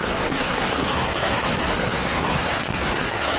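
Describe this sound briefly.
Light rain falling on an umbrella held overhead: a steady hiss of drops with many separate small taps throughout.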